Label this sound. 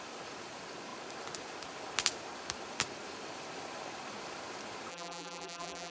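wood fire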